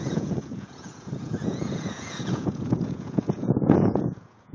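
Electric RC short-course truck driving on gravel: a motor whine that rises and falls with the throttle over tyres crunching and kicking up stones. It drops off briefly about four seconds in, then revs up again near the end.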